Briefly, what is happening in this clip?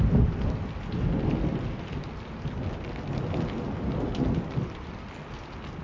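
Steady rain with rolling thunder.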